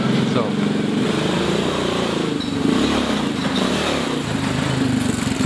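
Small motorcycle engine of a sidecar delivery cart loaded with crates of glass bottles, running close by as it rides past, its note rising and falling.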